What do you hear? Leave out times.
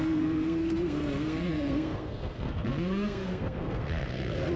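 Kawasaki KX250 two-stroke motocross engine at full throttle, heard from the rider's helmet camera. It holds high revs for stretches, and several times the pitch sweeps sharply up and drops again as the throttle is opened and shut.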